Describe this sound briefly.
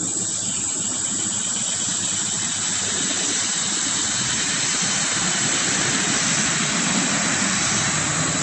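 Steady, high-pitched chorus of insects, with a couple of faint clicks.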